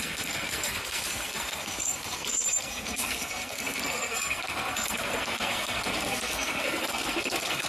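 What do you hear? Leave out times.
Garden-railway model locomotive running along the outdoor track.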